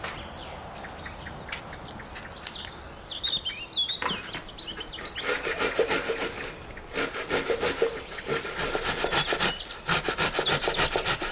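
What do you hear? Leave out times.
Ripe tomatoes rasped on a metal box grater into a plastic bowl, a quick steady run of scraping strokes with birds chirping over them.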